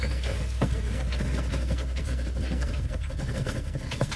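Pen scribbling on a paper notepad: a steady, scratchy rustle with one sharp tick just under a second in.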